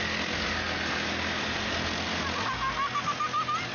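Small pull-start petrol engines of mini pocket-bike motorcycles running under throttle with a steady buzzing drone. For about a second past the midpoint, a child laughs in rapid high bursts over it.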